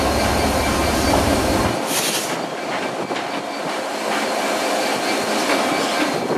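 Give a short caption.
A Freightliner Class 66 diesel locomotive, with its two-stroke V12 engine running, hauls an intermodal container train past. It grows slowly louder as it nears, with wheels clicking over the pointwork and a thin, steady wheel squeal.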